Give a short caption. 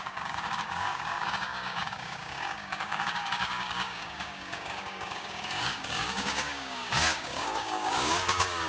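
Enduro dirt bike engines revving in uneven bursts over rough ground, growing steadily louder as the bikes come closer.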